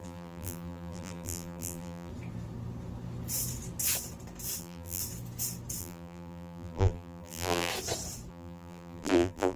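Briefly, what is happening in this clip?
Plastic knocks and clatter from handling a plastic tub enclosure, its lid and a small water dish.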